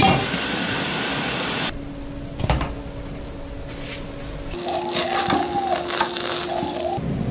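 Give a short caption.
A spatula stirs cooked biryani rice in a metal pot, scraping and rustling.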